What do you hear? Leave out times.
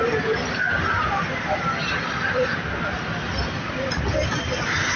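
Indistinct background voices and chatter over a steady outdoor noise floor, with scattered short knocks.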